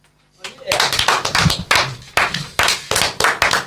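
A small group of people clapping their hands in a small room. The clapping starts about half a second in, after a brief silence, as a run of sharp, uneven claps.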